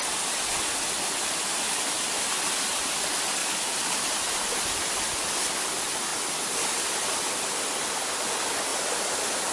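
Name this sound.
waterfall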